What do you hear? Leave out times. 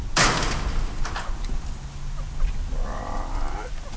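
Backyard hens clucking in their coop.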